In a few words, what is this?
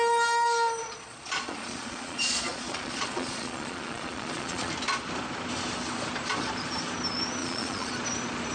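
garbage truck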